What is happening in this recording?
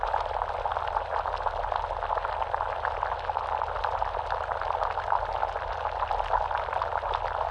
Sound effects > Natural elements and explosions
I have captured boiling water with a ZOOM H1 field recorder.
Bubbles, Water